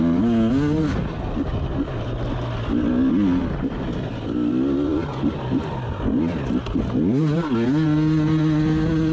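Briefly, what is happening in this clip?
Enduro motorcycle engine ridden hard off-road, its revs rising and falling with the throttle.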